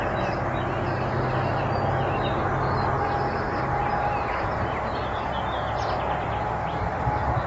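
Continuous rush of passing ring-road traffic, with many short bird chirps and tweets over it.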